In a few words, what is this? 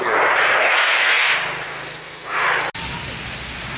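wind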